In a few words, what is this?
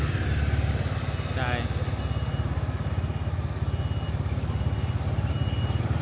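motor scooter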